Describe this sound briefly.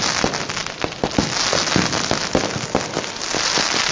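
Fireworks and firecrackers going off in quick, irregular succession: many sharp bangs and pops over a steady crackling hiss.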